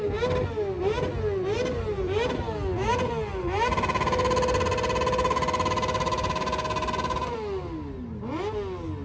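Motorcycle engine revved hard in quick blips, rising and falling about six times, then held at high revs for nearly four seconds before dropping back, with two more blips near the end.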